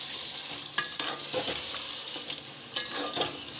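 Mutton and masala sizzling as they fry in desi ghee, with a metal spatula stirring and scraping around the pot, several sharp scrapes and knocks from about half a second in. This is the bhuna stage, the spices being fried into the meat before water goes in.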